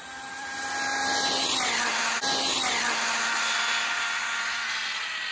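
Arrma Infraction V2 RC car's brushless motor and drivetrain whining at full speed as it runs past, growing louder, loudest about one and a half seconds in and again a second later with the pitch dropping each time, then fading away.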